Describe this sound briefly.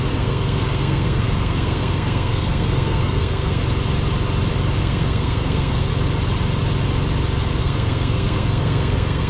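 Helicopter in flight: loud, steady rotor and engine drone that is heaviest in the low range, with a steady hum above it and no change in pitch.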